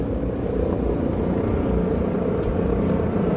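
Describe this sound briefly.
Steady low drone of a distant engine, holding level throughout.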